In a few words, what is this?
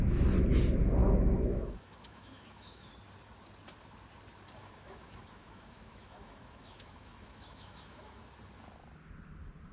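bird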